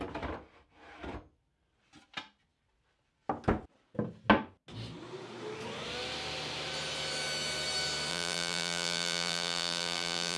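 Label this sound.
table saw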